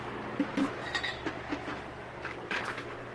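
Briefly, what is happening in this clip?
Ice cubes clinking and clattering in a container: a few sharp clinks.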